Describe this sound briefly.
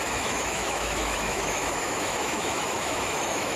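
Steady rushing of a fast-flowing river current, with a few sharp clicks scattered through it.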